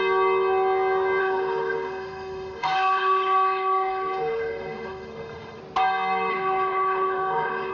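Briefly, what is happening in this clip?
A single church bell tolling slowly.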